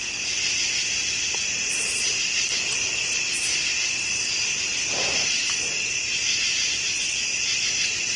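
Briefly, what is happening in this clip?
Night-time chorus of crickets and other insects: steady, overlapping high-pitched trilling.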